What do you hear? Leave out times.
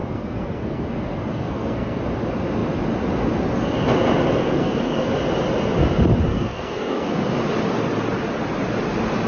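New York City subway train on the G line's Crosstown tracks running through the station.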